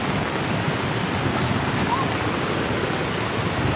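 Steady rushing hiss of heavy rain and flash-flood water, even and unbroken.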